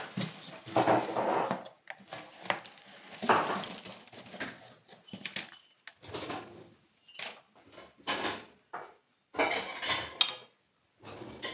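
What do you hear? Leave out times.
Irregular handling sounds: a cardboard box being cut open and unpacked, with rustling and scraping, and knocks and clinks of metal hand tools being handled on a table.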